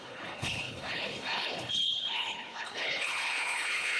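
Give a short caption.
Volleyball rally in an echoing gym: players' voices calling out and shouting, with sharp smacks of the ball being struck.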